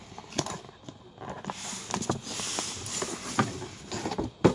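Cardboard shipping box being opened by hand: flaps scraping and rustling with scattered small clicks and knocks, and a louder knock near the end as the boxed item inside is slid out.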